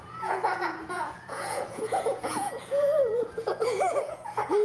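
Two young girls laughing and squealing loudly, in high gliding voices, ending in a held high squeal.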